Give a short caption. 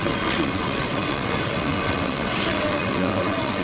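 Steady background din of a busy noodle shop: a constant rush of air-conditioning or ventilation noise with the murmur of other diners' voices.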